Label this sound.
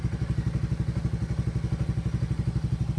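scooter exhaust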